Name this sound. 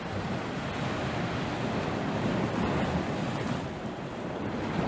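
sea waves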